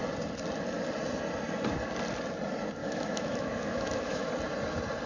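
Steady rumble of the fire under a boiling cast iron jambalaya pot, with a wooden paddle stirring the thick rice mixture.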